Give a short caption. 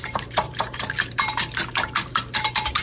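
Wire whisk beating milk, egg and oil in a bowl: fast, continuous clicking and scraping of the wires against the bowl.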